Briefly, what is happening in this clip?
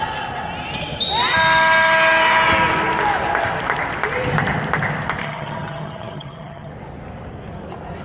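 A basketball bouncing on a hardwood court.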